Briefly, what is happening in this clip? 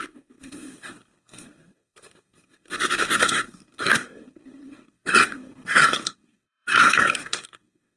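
Toasted clay pieces crunching and cracking.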